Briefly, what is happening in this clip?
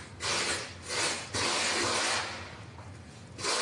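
Hand float rubbing over fresh fine finishing plaster on a wall: a run of short, separate scraping strokes.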